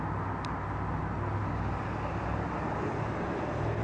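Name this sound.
traffic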